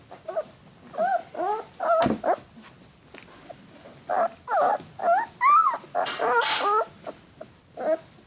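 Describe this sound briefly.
Alaskan malamute puppies whining and yipping in short, high, wavering cries, mixed with a little growling as they play-fight.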